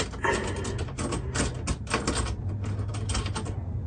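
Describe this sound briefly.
Scattered small clicks, taps and rattles of hands working a kitchen faucet's supply hoses and mounting hardware up behind a sink, in a cramped cabinet.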